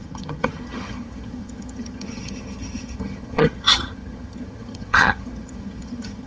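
Gerbils moving about their tank: two sharp knocks close together a little past halfway, then a short scrape about a second and a half later, over a faint steady background.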